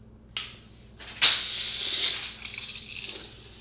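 Steel tape measure blade retracting into its case: a click about half a second in, then a loud rattling metallic whir that starts sharply about one and a half seconds in and trails off, with a short final rattle at the end.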